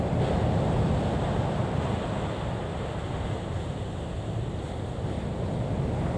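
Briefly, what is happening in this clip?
Wind buffeting the microphone: a steady low rumble with no separate events.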